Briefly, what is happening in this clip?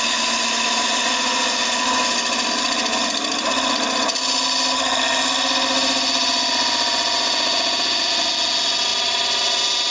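A gouge cutting the inside of a spinning segmented redwood and figured maple bowl on a wood lathe: a steady hiss of the cut over the lathe's hum.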